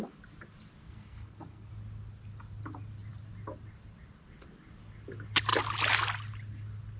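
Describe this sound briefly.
Water splashing and sloshing close to a small fishing boat.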